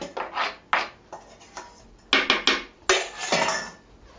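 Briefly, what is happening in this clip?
Metal spoon scraping and clinking against a stainless steel mixing bowl and the plastic bowl of a small food processor as soft roasted butternut squash is scooped in.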